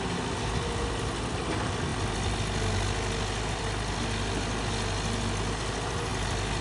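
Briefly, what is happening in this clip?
Caterpillar 312 hydraulic excavator's diesel engine running steadily while it works, with a few faint knocks scattered through.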